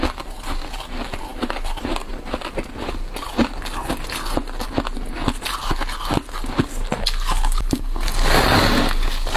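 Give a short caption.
Fluffy freezer frost crunching and crackling as it is squeezed and broken apart in plastic-gloved hands, close to the microphone.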